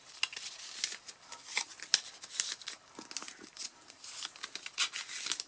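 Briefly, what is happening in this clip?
Photocards handled and slid into clear plastic binder sleeves: a steady run of small rustles, crinkles and clicks of card against plastic.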